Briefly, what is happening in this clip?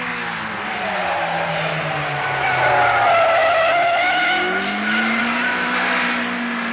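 Two 1.3-litre four-cylinder hatchbacks, a Suzuki Cultus (Swift) GT-i twin-cam and a Honda City CZ-i, racing through a corner. Engine pitch falls as they brake in.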